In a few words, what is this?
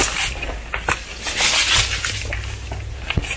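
footsteps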